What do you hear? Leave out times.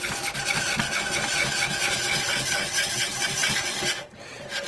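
A coarse, oiled, rod-guided sharpening stone rubbed back and forth across the radiused bevel of a Lie-Nielsen No. 40½ scrub plane iron, making a steady scraping hone sound. This is the first coarse honing of the bevel.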